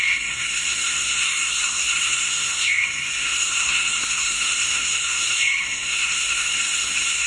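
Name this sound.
cicadas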